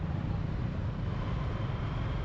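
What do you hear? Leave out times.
Steady street traffic noise with a constant low rumble.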